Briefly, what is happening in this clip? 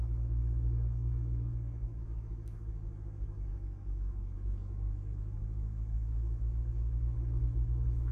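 Low engine and road rumble heard from inside a car driving along a paved road.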